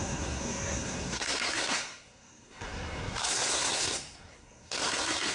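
Evanix Giant PCP air rifle firing three short full-auto bursts, each well under a second, the pellets going out at about ten shots a second. The bursts start about one and a half seconds in, three and a half seconds in and five seconds in.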